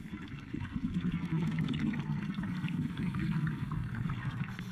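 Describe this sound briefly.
Scuba diver's exhaled air bubbling and burbling underwater in long stretches.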